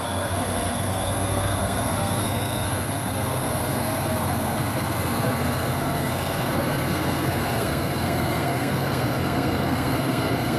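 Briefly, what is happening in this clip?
NJ Transit diesel-hauled commuter train of Comet coaches rolling past close by: a steady rumble and clatter of steel wheels on the rails.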